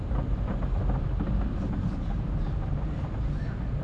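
Wind buffeting a GoPro Hero9 Black's microphone while cycling along, heard as a steady low rumble with faint rolling noise on top.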